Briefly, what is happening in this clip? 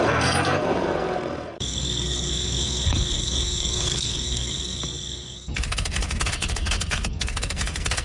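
Tractor engine running steadily with a low knocking pulse.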